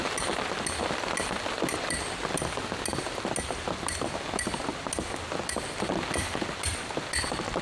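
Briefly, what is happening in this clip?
Steady rain.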